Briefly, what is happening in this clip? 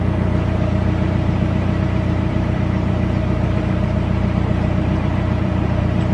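Narrowboat diesel engine running at low canal speed, a steady throb.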